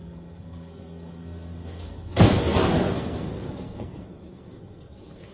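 Elevator car running with a steady low hum that cuts off about two seconds in with a sudden loud bang and rumble, dying away over a couple of seconds: the elevator jolting to a stop in an electrical short circuit. A few faint button clicks come near the end.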